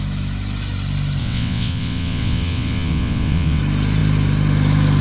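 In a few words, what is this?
lawn mower engine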